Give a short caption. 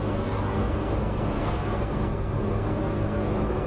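Car engine and road noise heard from inside the cabin while driving: a steady low hum over tyre and road rumble.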